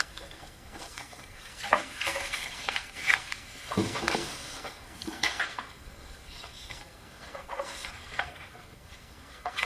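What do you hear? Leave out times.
Irregular rustling with scattered light knocks and clinks of objects being handled close to the microphone.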